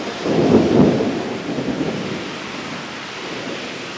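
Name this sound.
thunderstorm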